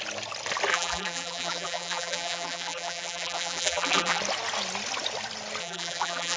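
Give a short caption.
Shallow muddy water trickling and sloshing in and around a mesh net bag of live fish, with small splashes as the fish stir in it.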